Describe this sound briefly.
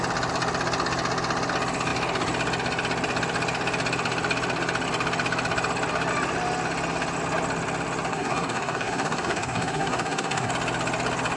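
A JCB backhoe loader's diesel engine runs steadily while the backhoe arm digs and loads gravel.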